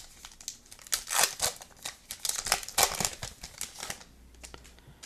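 Wrapper of a baseball-card pack crinkling and tearing as it is ripped open: several quick crinkles and rips in the first three seconds or so, then quieter rustling.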